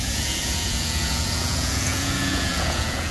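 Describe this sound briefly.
Several Suzuki Jimny 4x4s drive slowly past in a line on gravel, their engines running at low speed. A steady low rumble sits underneath throughout.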